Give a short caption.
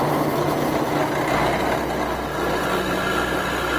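Drill press running, its twist bit boring a dowel hole into a hardwood chair rocker.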